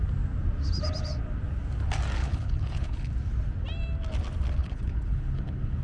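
Stray cats meowing while crowding for food: a short meow about a second in and a clearer, falling meow about four seconds in, with a brief rush of noise between them.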